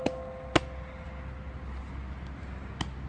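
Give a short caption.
Four short, sharp clicks.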